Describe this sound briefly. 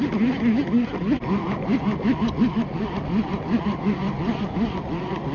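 Sougayilang XLT500 conventional reel being cranked with a fish on the line.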